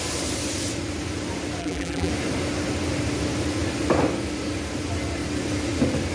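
Loaded kiln car rolling on its floor rails over a steady factory hum, with a clunk about four seconds in and a lighter one about two seconds later. A high hiss stops about a second in.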